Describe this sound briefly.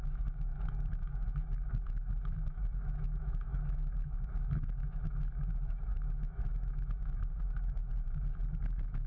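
Steady, muffled low rumble of a bicycle riding over brick paving, heard through a bike-mounted GoPro.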